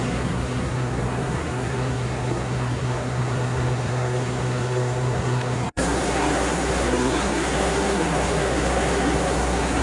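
Steady machinery hum, like running fans or an air-handling unit, with a few steady low tones. It cuts out for an instant about six seconds in, then carries on as a deeper, lower drone.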